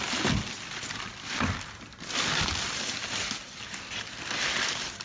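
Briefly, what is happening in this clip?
Crumpled brown packing paper and bubble wrap rustling and crinkling as hands dig through a cardboard box.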